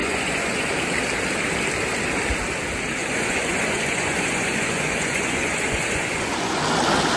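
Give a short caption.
Shallow stream running over stones and spilling across a low concrete crossing.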